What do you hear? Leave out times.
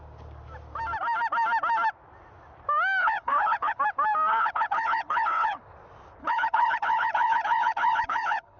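Canada goose call blown by hand in several fast runs of honks and clucks, with short pauses between the runs.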